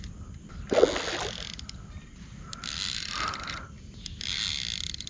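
Drag clicker on a Daiwa SS Air baitcasting reel buzzing in repeated short bursts as a hooked fish pulls line against the drag. A splash about half a second in is the loudest sound.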